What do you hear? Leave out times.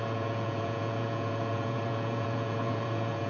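Steady low machine hum with a few constant tones above it, even and unchanging throughout.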